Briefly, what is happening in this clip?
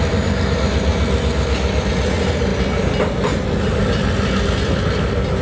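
Two diesel road-switcher locomotives running as they move a cut of covered hopper cars, with a steady low engine rumble over the rolling noise of the cars on the rails.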